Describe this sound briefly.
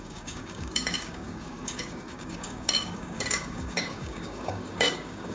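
Hands tossing peeled pointed gourd pieces with salt and turmeric in a ceramic bowl.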